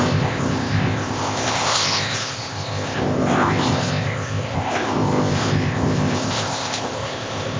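Several diesel race trucks running hard round the circuit, a steady low engine drone under rushing noise that fades and swells again as the trucks go by.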